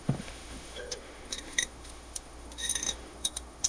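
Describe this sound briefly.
Irregular light metallic clinks and ticks as steel push rods are pulled out of a Northern Lights 12 kW generator engine one by one during teardown.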